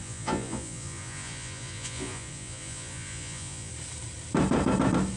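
Vegetables in a pot sizzling steadily as they are stirred with a spoon. Near the end the spoon is rapped on the pot's rim several times in quick succession, a ding-ding-ding.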